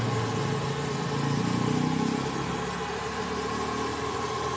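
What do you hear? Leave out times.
A motor vehicle engine idling steadily.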